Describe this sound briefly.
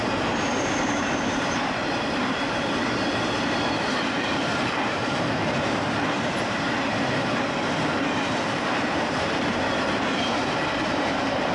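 Cars of a BNSF intermodal freight train, loaded with trailers and containers, rolling past close by: a loud, steady rumble of steel wheels on rail with clickety-clack. Brief faint high squeals come from the wheels a couple of times.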